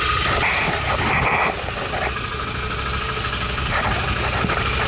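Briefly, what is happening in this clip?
Motorcycle engine idling steadily.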